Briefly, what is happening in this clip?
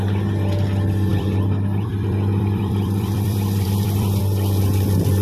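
Komatsu PC200 hydraulic excavator's diesel engine running steadily under load while it digs and swings, with a dump truck's diesel idling alongside.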